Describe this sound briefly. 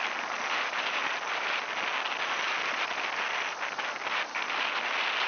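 Dirt bike riding along a dirt trail.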